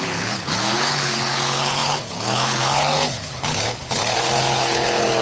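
Off-road truck engine revving hard through deep mud, its pitch dropping and climbing again several times over the constant rush of churning tyres and flying mud.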